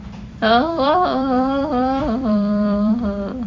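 A woman humming a short tune for about three seconds, the pitch stepping up and down and settling on a long held low note near the end.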